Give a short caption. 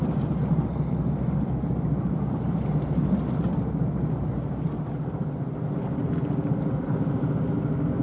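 A 499-ton coastal sand carrier's diesel engine passing as a steady low drone.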